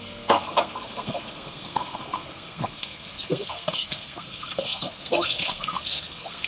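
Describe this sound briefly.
Dishes being washed by hand under a running kitchen tap: water splashing into the sink with irregular clinks and knocks of dishes.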